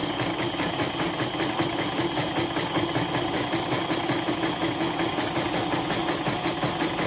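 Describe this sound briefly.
YOKO portable computerised embroidery machine stitching a test design, the needle running in a fast, even rhythm of stitches over the motor's hum.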